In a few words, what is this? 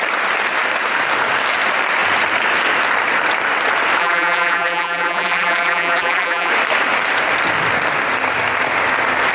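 applause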